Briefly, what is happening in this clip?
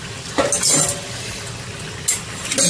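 Stainless steel colander and pot clanking together.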